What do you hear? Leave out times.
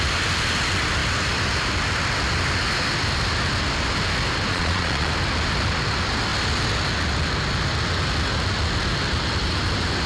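Aerojet Rocketdyne RS-25 liquid-hydrogen/liquid-oxygen rocket engine firing at steady thrust during a ground hot-fire test: a loud, continuous rushing noise that holds an even level without any change.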